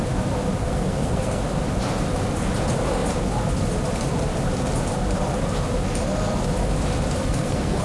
Quiet library ambience
Quiet university library, with only 10-12 people reading in silence. No voices, noise only from pen, page, book, chair and ventilation. Sometimes you can hear people outside talking and laughing.
Alterntive of my ambiance more noisy:
university, pen, ambient, soundscape, ambience, campus, background, library, page, book, field-recording, quiet